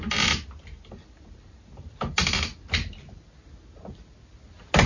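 Hands working stiff electrical wires into an open breaker panel: a few sharp metallic clicks and short scraping rustles, the loudest click near the end.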